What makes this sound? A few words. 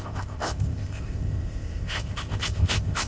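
knife scraping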